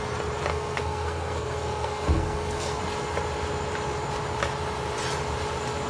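Black spatula scraping and tapping against a nonstick wok as crumbled tofu is stirred in a little water: scattered light clicks and scrapes over a steady hum.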